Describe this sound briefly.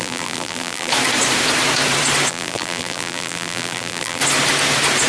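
Light metallic clicks and taps as a Bosch starter motor is handled and shifted into place against the engine's mounting plate.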